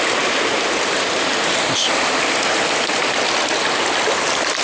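Shallow, rocky river rushing steadily through a fast riffle of white water, with a few faint sharp clicks near the end.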